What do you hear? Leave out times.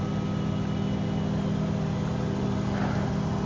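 A vehicle engine idling, a steady unchanging hum.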